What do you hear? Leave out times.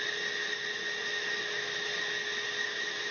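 Rikon bandsaw running with its dust collector, the blade cutting through a log section to square its face, with a steady high whine over the motor hum.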